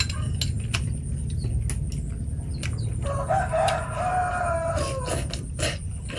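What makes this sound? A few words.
rooster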